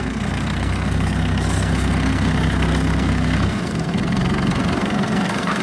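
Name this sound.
backhoe engine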